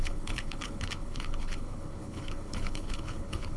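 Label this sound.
computer keyboard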